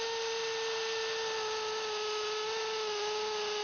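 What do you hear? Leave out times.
Cordless drill running hard under load in four long runs with short stops between them.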